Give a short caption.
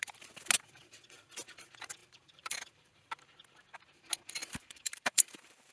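Irregular clicks and light metallic taps, with a few louder knocks, from hands and tools working on an opened-up single-cylinder motorcycle engine.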